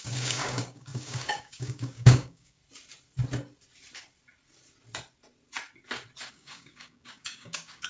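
Fork scraping and clinking on a ceramic bowl and plate, with a sharp clink about two seconds in and another a second later. Then come softer, irregular clicking mouth sounds of someone chewing meat.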